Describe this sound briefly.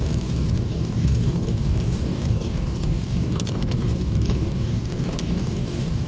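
Steady low rumble of a vehicle driving on a wet road, heard from inside the cabin, with rain falling on the vehicle.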